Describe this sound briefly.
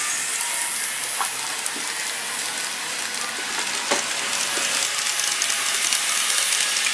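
N-gauge model trains running on the layout: a steady rushing hiss of small metal wheels rolling on the track, with the faint whine of the locomotives' electric motors drifting slowly in pitch.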